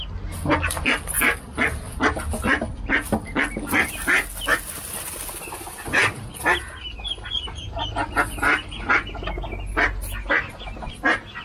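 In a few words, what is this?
duck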